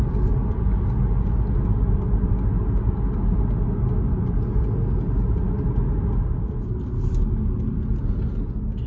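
Steady low road rumble heard inside a car's cabin at dual-carriageway speed: tyre and engine noise of the moving car.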